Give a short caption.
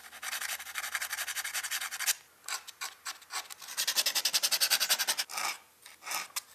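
Hand sanding: sandpaper rubbed in quick back-and-forth strokes over spot-putty filler on a PVC sign cabinet, heard in a series of short clips that cut in and out.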